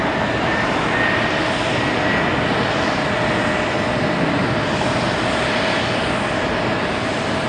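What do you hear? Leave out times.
Jet airliner engines running at taxi power: a steady rush of engine noise with a constant whine over it.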